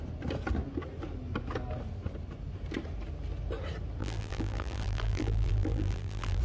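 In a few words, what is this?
cardboard box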